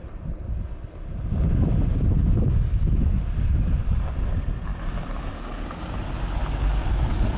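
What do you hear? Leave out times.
Wind buffeting the microphone in heavy low gusts. Under it, a Jeep Wrangler driving on a dirt trail grows louder as it approaches.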